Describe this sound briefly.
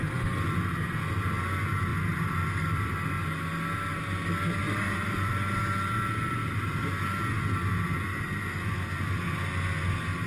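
Polaris snowmobile engine running under way, heard from on board the sled, its pitch wavering as the throttle changes.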